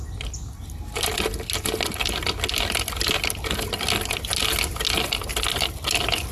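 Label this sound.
fishing reel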